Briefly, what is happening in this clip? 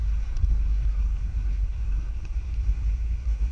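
Car driving, heard through a camera mounted on the outside of the car: a steady low wind rumble with road and tyre noise.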